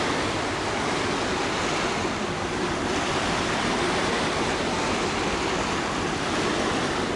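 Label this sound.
wind and waves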